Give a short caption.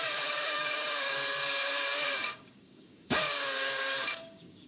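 High-speed rotary tool with a round bit grinding out a bolt hole in a metal skid plate, run in four bursts with short pauses between. The whine sags in pitch when the bit bites into the metal and climbs again as it frees up.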